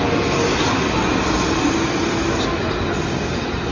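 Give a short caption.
Metro-North M8 electric train pulling out and rolling past.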